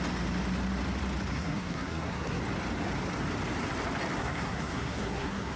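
Aerial work platform truck's engine running steadily: a low, even rumble with a hiss over it.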